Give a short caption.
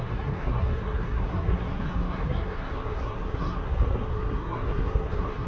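Southeastern electric multiple-unit passenger train running along the line: a steady low rumble of wheels on track, with a thin steady whine over it.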